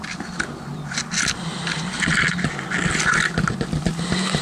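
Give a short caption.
Bilberry shrubs' leaves and twigs rustling and scraping as they brush against the camera moving through them, with scattered small clicks.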